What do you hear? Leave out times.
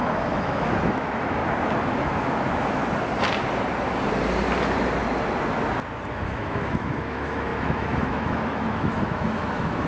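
City street traffic noise: cars running and passing on the road.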